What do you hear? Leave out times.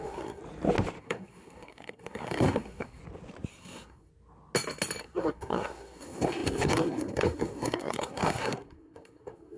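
Action figure packaging being cut and pulled open with a knife: irregular scrapes, clicks and crinkling of cardboard and plastic, with a few sharper knocks.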